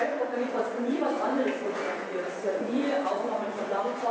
tondatei.de: stadtmuseum lindau mechanische musikinstrumente - tondatei.de: stadtmuseum lindau herlinde koelbl-ausstellung kinderführung
Spuren der Macht, Schlafzimmer in den Metropolen der Welt
Deutschland, European Union